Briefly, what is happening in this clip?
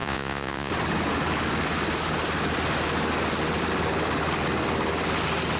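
Sikorsky Seahawk helicopter running on the ground with its rotors turning: a loud, steady mix of rotor beat and twin turboshaft engine noise.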